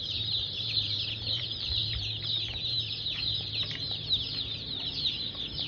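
A brood of baby chicks peeping nonstop, with many short, high, falling cheeps overlapping one another.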